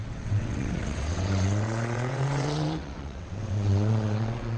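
Vehicle engine accelerating hard: its pitch climbs for about two seconds, drops at a gear change, then climbs again.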